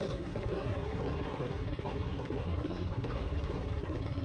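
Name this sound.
tractor engine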